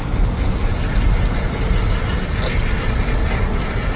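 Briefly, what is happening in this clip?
Low rumble of wind on the microphone over the faint whine of RC rock crawlers' electric motors as they crawl on rock.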